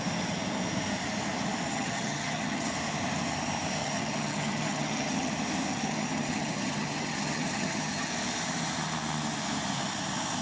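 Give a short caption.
Let L-410UVP-E9 Turbolet's twin Walter M601E turboprop engines running as the aircraft taxis: a steady propeller drone under a high turbine whine.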